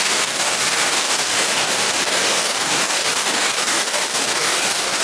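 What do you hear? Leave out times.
Mountain stream rushing through a narrow rock gorge: a steady, loud hiss of white water that does not let up.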